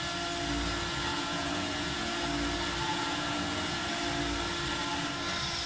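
A power tool or machine tool running steadily, with several steady pitched tones over a wavering low hum.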